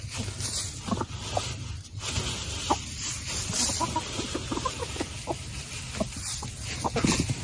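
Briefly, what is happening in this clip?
Backyard hens clucking in many short, scattered calls as the flock forages in fresh hay.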